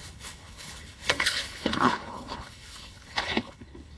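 Flat metal spatula scraping and knocking against a large iron karahi as sugar is stirred into water for syrup, in two short clusters of strokes, one around one and a half seconds in and one about three and a half seconds in.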